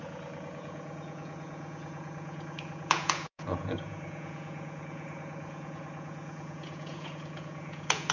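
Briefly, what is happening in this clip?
Hard-boiled eggs being cracked and peeled by hand.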